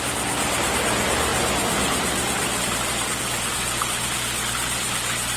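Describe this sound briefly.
A steady low motor hum under a hiss of splashing water from an aerating pond fountain.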